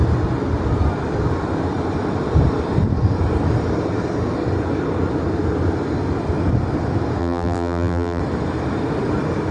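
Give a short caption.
Jet engines of a taxiing Boeing 737 at low thrust: a steady rumble and hiss.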